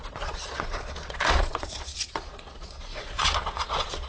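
Wooden square rattle being handled and worked out of its cardboard box insert: light scraping and rubbing of wood on cardboard, with two sharp clacks, one about one and a half seconds in and another about two seconds later.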